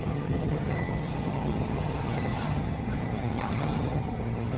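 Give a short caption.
Steady low outdoor rumble at an RC dirt track.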